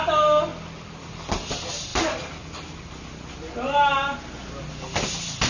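Strikes landing on hanging heavy punching bags: four sharp hits in two pairs, the first pair about one and a half seconds in and the second near the end. Two short shouted calls come between them over a steady low hum.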